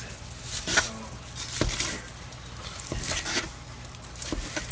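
Stainless steel claw-style meat shredder forks stabbing and tearing through cooked meat, with a few sharp knocks as the tines strike the wooden cutting board.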